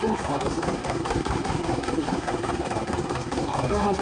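Well-drilling rig's engine running steadily at idle, with a fast, even low beat.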